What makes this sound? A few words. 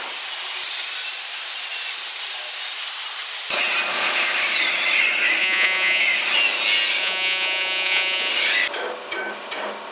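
metalworking tools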